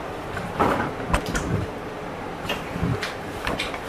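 Scattered soft clicks, taps and short rustles of someone eating pizza and handling its cardboard pizza box, a few in quick succession about a second in and a few more later.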